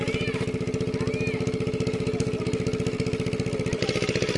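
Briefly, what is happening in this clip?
An engine running steadily.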